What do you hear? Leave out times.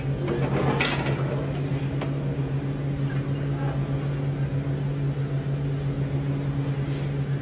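Electric reach truck's hydraulic pump motor running steadily while the mast lifts a pallet, a constant hum, with a few sharp clicks.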